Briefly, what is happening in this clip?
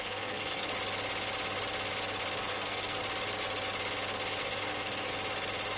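Film projector running steadily: an even mechanical whir with a constant hum and a steady whine that never changes.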